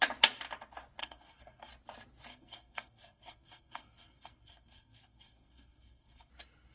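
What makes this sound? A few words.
ratchet wrench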